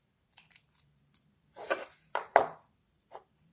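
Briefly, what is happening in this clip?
Support material being snapped, picked and scraped off 3D-printed plastic parts with a small blade: irregular crackling, scraping and clicking.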